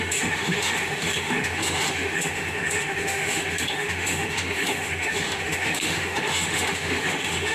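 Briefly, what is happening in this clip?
Eating rice with the fingers from a steel plate: soft scrapes, squishes and scattered small clicks of fingers gathering khichuri on the metal, with mouth and chewing sounds, over a steady low hum.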